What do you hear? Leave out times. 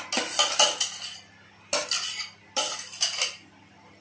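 Steel spoon scraping and knocking against stainless steel pots, over and over, as cooked wood apple pulp is scooped from one pot into another.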